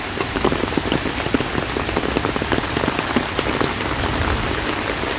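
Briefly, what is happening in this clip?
Heavy tropical rain falling steadily on dense foliage and a wet path: an even hiss made of countless small drop impacts.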